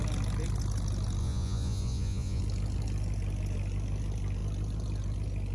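A car engine idling steadily.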